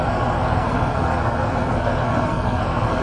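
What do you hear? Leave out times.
Heavy grain truck's diesel engine running steadily while the raised grain box is let down on its hoist.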